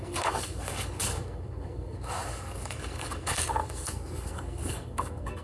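Pages of a large hardcover picture book being turned and handled: several short dry paper rustles and flaps over a low steady hum.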